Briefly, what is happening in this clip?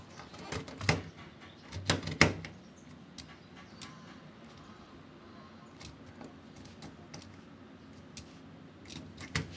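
Screwdriver and hands working on an LG front-loading washing machine's door switch assembly: scattered clicks, taps and scrapes of metal on plastic.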